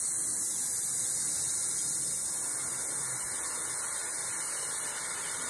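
Oxy-acetylene welding torch flame hissing steadily. It grows louder at the start as the oxygen is turned up to form an oxidising flame.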